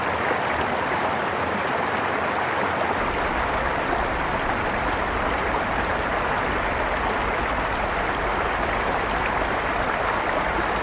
Chem. des Primevères, Aix-les-Bains, France - Bords du Sierroz
Les glouglous du Sierroz renaissance après la sécheresse.
France métropolitaine, France, 16 September 2022